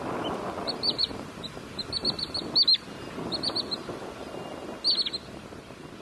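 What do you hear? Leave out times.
Wood sandpiper calling.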